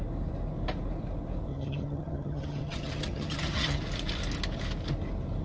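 Close-up chewing of a mouthful of food, with a run of fine crackly chewing sounds from about two and a half to five seconds in, over a steady low hum inside a car.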